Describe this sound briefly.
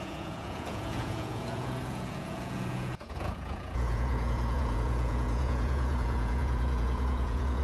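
Heavy truck engine running at a steady idle.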